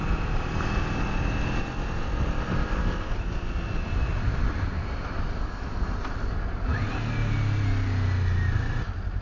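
Kawasaki Z400's parallel-twin engine running under way, mixed with wind and road noise, with a thin high-pitched whine over it. Late on, the whine falls in pitch and the engine note drops as the bike slows.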